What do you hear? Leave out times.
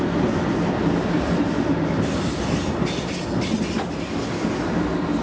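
Norfolk Southern diesel locomotive's air horn sounding a short blast.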